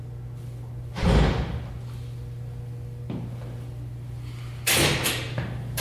Muhlenberg College Hillel, West Chew Street, Allentown, PA, USA - Muhlenberg College Prosser Hall Stairwell
This is a recording of the stair well inside a freshman dorm at Muhlenberg College.
2 December 2014